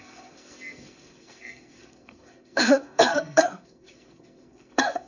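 A person coughing: three quick coughs about two and a half seconds in, then two more near the end.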